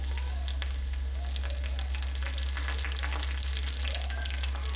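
Hot coconut oil sizzling in a small tempering pan with whole garlic cloves, mustard seeds and dried red chillies, stirred with a metal spoon. Sharp pops and crackles over a steady hiss grow denser from about one and a half seconds in as the tempering heats up.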